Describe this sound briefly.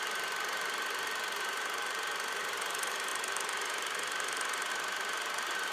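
A steady mechanical running noise, like a small machine whirring without pause, with a constant high hum on top.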